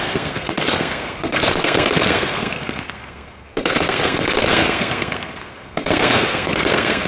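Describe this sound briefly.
Brothers 'Grand Slam' Category 3 high-noise fireworks firing volley after volley of aerial shots, each a burst of bangs with a crackling tail.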